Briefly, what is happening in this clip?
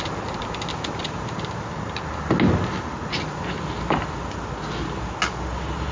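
Sharp clicks and knocks of a Yankee screwdriver used by hand, working screws out of a plastic greenhouse door stop and frame.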